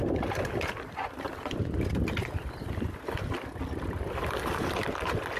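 Mountain bike riding fast down a dirt forest trail: rolling tyre noise with many short rattles and knocks from the bike over the bumps, more of them near the end, and wind buffeting the microphone.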